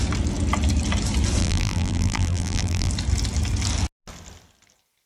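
Breaded fish fillets deep-frying in hot oil in a basket fryer pot: a steady sizzle with scattered small pops and crackles. It cuts off suddenly about three and a half seconds in, and a brief fainter trace fades out after it.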